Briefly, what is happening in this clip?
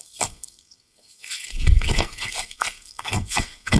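Crisp ASMR handling sounds of makeup slime materials: scattered sharp clicks and taps.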